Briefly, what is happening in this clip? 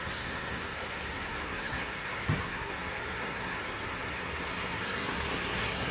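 City street traffic.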